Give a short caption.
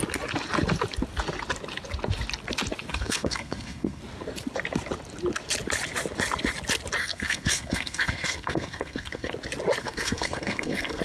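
Wet sucking and slurping of a fawn nursing from a bottle teat, mixed with a dog's tongue lapping at the bottle and the fawn's mouth: irregular wet clicks and smacks, a few of them louder.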